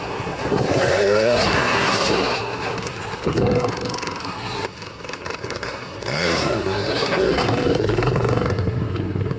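Suzuki TS 200 R two-stroke single-cylinder enduro motorcycle being ridden off-road, its engine revving up and down again and again. There are abrupt cuts between clips and a few sudden short dropouts near the end.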